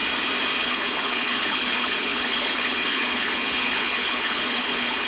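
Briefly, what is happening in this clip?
Countertop blender puréeing a tomato sauce.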